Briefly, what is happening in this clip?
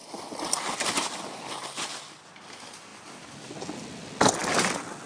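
Dry fallen leaves crunching and rustling under a dog's running paws close to the microphone, in three loud bursts.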